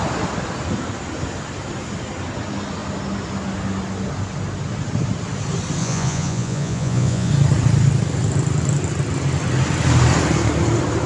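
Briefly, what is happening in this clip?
Road traffic on a city street.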